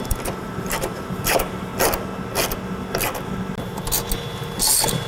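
Hand ratchet clicking in short bursts about twice a second, with a louder burst near the end, while Torx screws are backed out.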